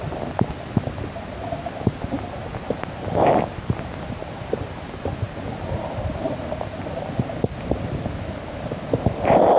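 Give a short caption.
Muffled underwater sound picked up by a camera in a waterproof housing: scattered clicks and knocks over a dull low rumble.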